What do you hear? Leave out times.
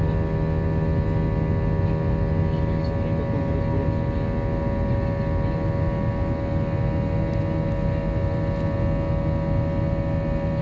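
Cabin noise inside an Airbus A320-family jet airliner climbing out after take-off: a loud, steady engine drone of several humming tones over a low rumble and air rush, unchanging throughout.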